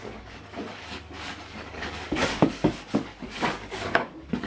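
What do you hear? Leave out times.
Cardboard box being handled during unboxing: irregular knocks, scrapes and rustles as the box flaps are folded back and the packed contents are moved about, over a steady low hum.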